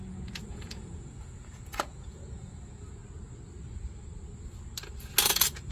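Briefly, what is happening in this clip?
Scattered metallic clinks and knocks of hand tools against a car's rear suspension parts.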